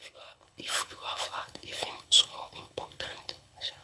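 A man whispering quietly in short, faint broken phrases.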